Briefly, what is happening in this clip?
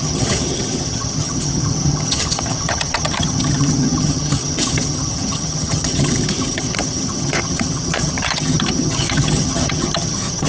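Horse hooves walking through dry leaf litter on a woodland trail, with scattered crunches and snaps in small clusters. A steady high insect drone runs underneath.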